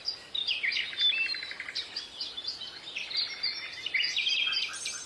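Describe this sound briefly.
Several small birds chirping and twittering in quick, overlapping calls, with short rapid trills now and then.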